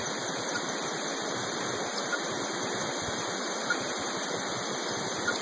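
Radio-telemetry receiver giving faint, short beeps at an even pace of about one every one and a half seconds over a steady hiss: the pulses picked up from a box turtle's radio transmitter.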